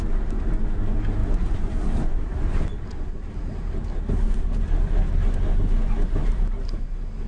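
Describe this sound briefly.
Heavy diesel truck engine running with a steady deep rumble.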